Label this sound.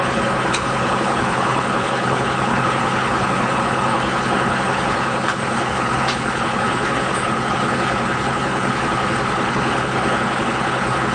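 boat engine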